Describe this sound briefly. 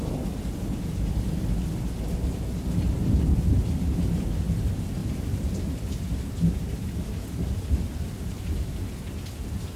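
Steady rain with rolling thunder.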